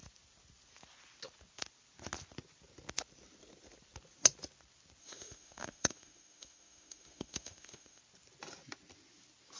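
Scattered light clicks and knocks, about a dozen at irregular intervals, with faint rustling between: handling noise at a computer desk.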